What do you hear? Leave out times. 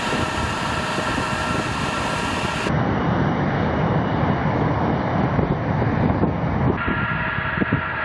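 Tu-160 bomber's four NK-32 turbofan engines running as it taxis: a steady jet roar with a high-pitched whine.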